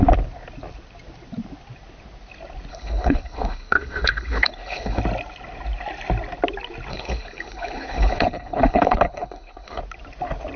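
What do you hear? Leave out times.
Muffled underwater sound picked up through a camera's waterproof housing while freediving: water rushing past and irregular knocks and bumps from the diver's movements and gear, over a faint steady hum.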